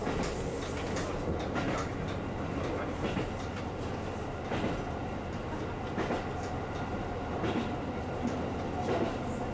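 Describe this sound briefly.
JR Hokkaido KiHa 150 diesel railcar running along the line, heard from inside the front of the car: the steady hum of the diesel engine and the rumble of the wheels.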